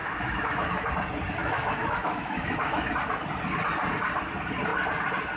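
A freight train of oil tank wagons rolling past close by, its steel wheels clattering over the rail joints in a steady run of irregular knocks.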